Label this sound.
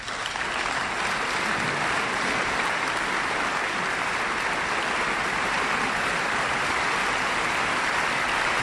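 audience applause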